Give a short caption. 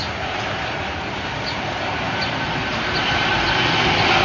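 Airliner jet engines on landing approach.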